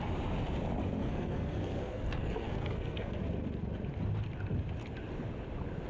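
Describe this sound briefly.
Wind buffeting the microphone over the wash of choppy sea around a small open boat.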